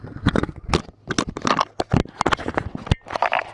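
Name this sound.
snow crunching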